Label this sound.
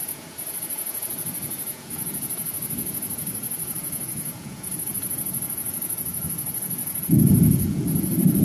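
thunder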